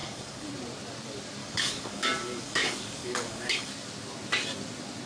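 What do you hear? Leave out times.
A metal ladle clanks and scrapes against a wok at irregular intervals, about a dozen sharp strikes with a short ring, over the steady sizzle of stir-fried flat rice noodles.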